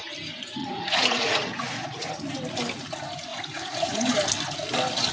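Hands working a cloth in a bucket of muddy water, with splashing and water running and dripping back into the bucket as the cloth is squeezed out.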